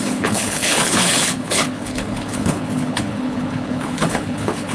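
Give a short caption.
Scissors and hands opening a cardboard shipping box: scattered clicks and rustles of cardboard and packing tape.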